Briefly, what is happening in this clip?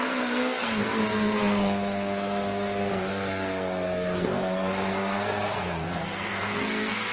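Fiat 131 Abarth rally car at full stage pace, its engine revving hard, the pitch climbing and dropping repeatedly with the gear changes through the corners.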